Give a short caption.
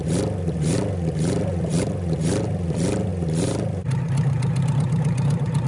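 A 1974 Kawasaki Z1B 900's air-cooled inline four-cylinder engine, run out of the frame on open header pipes. It is running loud and steady.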